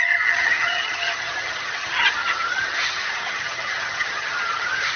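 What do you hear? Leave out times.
Tropical forest ambience: several birds calling with short whistled notes over a steady background hiss.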